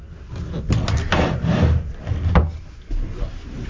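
Wooden knocks and clicks of travel-trailer cabinet doors and hardware being handled: a quick cluster of three clicks about a second in and a single knock later, over a low steady hum.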